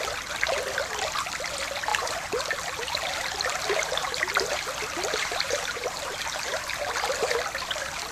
stones in the river add more murmurring sound...
Utenos apskritis, Lietuva, 30 August